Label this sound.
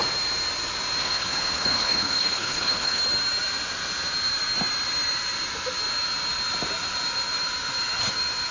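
steam locomotive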